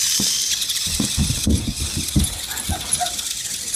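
A Bernese mountain dog sniffing and shuffling at a toy, with soft irregular thumps, the loudest about one and a half seconds in.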